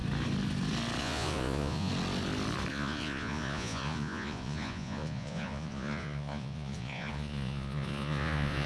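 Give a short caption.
Off-road enduro motorcycle engines running as riders work through the course, the revs rising and falling again and again as they throttle up and back off.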